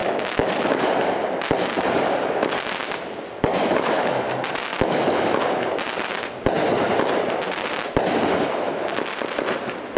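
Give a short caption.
A 200-gram, 19-shot Phantom Fireworks 'Machine Gun Shell' cake firing.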